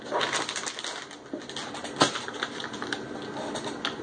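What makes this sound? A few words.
food packaging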